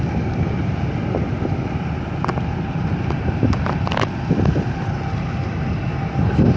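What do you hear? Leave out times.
Tugboat's diesel engine running steadily as it brings a barge in, with wind buffeting the microphone.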